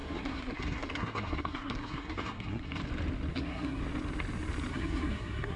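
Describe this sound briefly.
Mountain bike running fast on a gravel track: tyre rumble and a steady rattle of small knocks from the bike, with wind buffeting the action camera's microphone.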